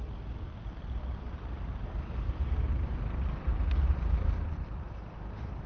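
Street traffic and road rumble picked up by an action camera on a moving bicycle: a steady low rumble that grows louder midway, with a few faint clicks in the second half.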